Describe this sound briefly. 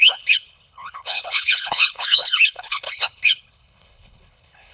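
Several birds calling and chirping in irregular bursts, some calls sliding up and down in pitch, with short pauses between the bursts. A faint steady high tone runs underneath.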